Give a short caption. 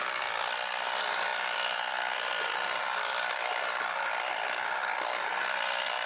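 Battery-powered handheld tea-harvesting machine running in bursts as it cuts tea shoots.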